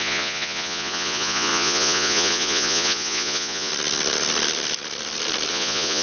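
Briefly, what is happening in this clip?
Ryobi 24V cordless string trimmer running, its electric motor whine wavering in pitch as the line cuts grass.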